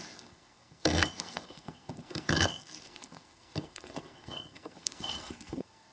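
Paring knife cutting through a raw onion on a cutting board: several crisp crunches and taps of the blade at uneven intervals, the loudest about one and two seconds in. The sound cuts off suddenly near the end.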